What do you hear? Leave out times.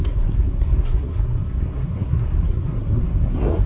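City street traffic heard from a moving motorcycle: a steady low rumble of engine and road noise with other vehicles passing.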